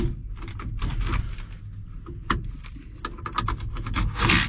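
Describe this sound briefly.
A cordless drill driving the centre bolt of a steering wheel puller in several short bursts, with sharp metal clicks and rattles from the tool and the puller.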